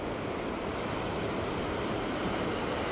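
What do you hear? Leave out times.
Surf washing up the beach at the waterline: a steady rush of breaking waves.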